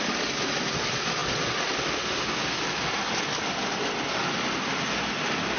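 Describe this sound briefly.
Märklin gauge 1 tinplate locomotive running on tinplate track: a steady, dense rattle of wheels and motor.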